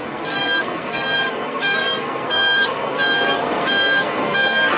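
Truck's reversing alarm beeping steadily, about four beeps every three seconds, over a low steady vehicle noise. A short hiss cuts in near the end.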